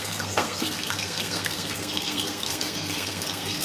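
Raw plantain slices deep-frying in hot oil: a steady sizzle with scattered small pops.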